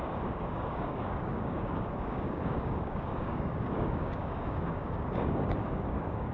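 Steady wind and road rumble heard while riding a bicycle, swelling briefly near the end.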